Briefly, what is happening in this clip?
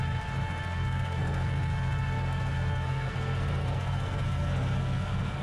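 1968 Ford 5000 tractor engine idling steadily.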